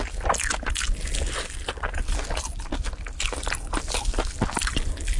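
Close-up crunching of a hard, crunchy food being bitten and chewed, with dense, irregular sharp crackles.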